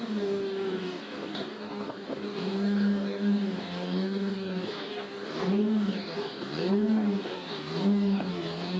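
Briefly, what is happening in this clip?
Porsche Carrera GT's 5.7-litre naturally aspirated V10 running loudly.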